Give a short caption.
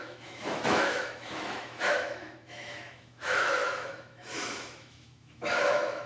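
A woman breathing hard and rhythmically while lifting.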